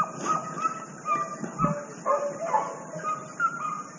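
Hunting dogs yelping and baying in a quick, unbroken string of short high calls, the hounds giving tongue as they work a wild boar drive.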